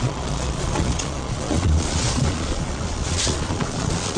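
Boat's outboard motor running at low speed, a steady rumble under wind and water noise, with a couple of dull knocks about a second and two seconds in.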